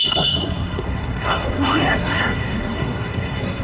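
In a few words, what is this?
referee whistle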